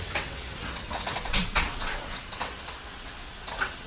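A small dog's claws clicking and tapping irregularly on a tiled floor as it hops about on its hind legs, with a quick run of clicks about one and a half seconds in.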